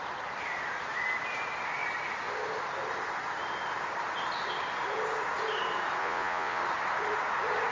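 A wild bird's low cooing or hooting call, short notes repeated in a steady series through the second half, over a constant outdoor hiss, with a few brief high chirps of small birds in between.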